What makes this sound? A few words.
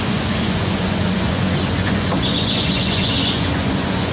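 birds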